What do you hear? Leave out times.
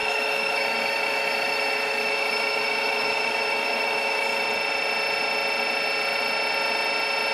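Stepper motor of a pickup coil winder spinning a bobbin while winding fine copper wire onto a replacement humbucker coil, giving a steady whine of several high tones.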